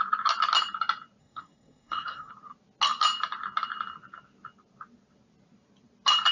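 A small glass cup with a metal sphere magnet in it clinking and rattling as it is handled and set on a tape roll, in several short bursts with a faint ringing to each.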